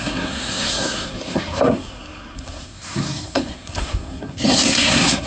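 A plastic cup knocking and rubbing against the glass of an aquarium, with handling noises: a sharp knock about two seconds in, lighter taps after, and a louder stretch of rustling and clicks near the end.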